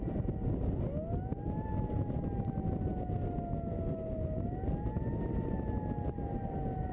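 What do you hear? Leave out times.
Fire truck siren wailing.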